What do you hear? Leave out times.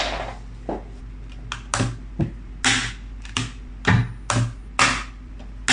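Residual current device and circuit breaker being switched on and off by hand: a series of sharp snapping clicks at irregular intervals.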